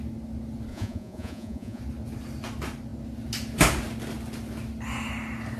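Clicks and clacks of a metal-framed folding beach chair being set up and sat in, the loudest clack about three and a half seconds in, with a brief rustling creak shortly after. A steady low hum runs underneath.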